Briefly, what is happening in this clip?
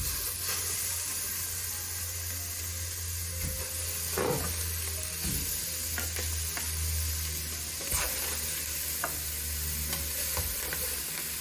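Raw chicken pieces sizzling in hot oil in a stainless steel pot as they are added and turned with chopsticks: a steady frying hiss, with occasional sharp knocks against the pot.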